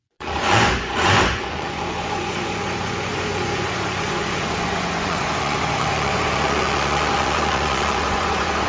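The 1965 GMC two-ton truck's 12-valve Cummins inline-six diesel, two short revs about a second in, then idling steadily.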